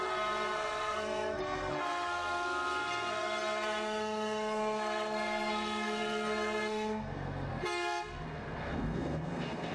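Truck air horns blaring a sustained multi-note chord, the notes shifting a few times, then cutting off about seven seconds in, with one short blast just after. A truck engine follows, revving up in short rising pulls as it drives off.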